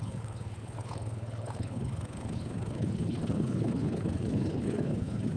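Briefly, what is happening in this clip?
Motorcycle engine running steadily on the move, a low even hum.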